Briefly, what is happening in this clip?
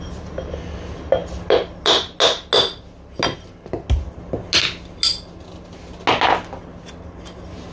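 Sharp metallic strikes of a hammer tapping on metal while the rear hub motor bearings of a Segway Ninebot G30 Max are replaced.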